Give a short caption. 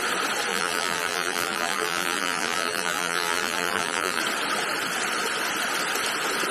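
Shallow rocky stream running over stones: a steady hiss of flowing water.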